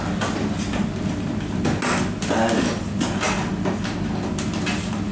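Sheet-metal cover of an old VCR being pulled and worked at by hand: scattered clicks and rattles with one sharp knock about two seconds in. The cover is stuck fast.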